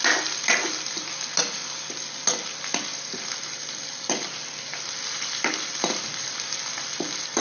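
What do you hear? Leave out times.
Sliced onions frying in hot oil in a kadhai.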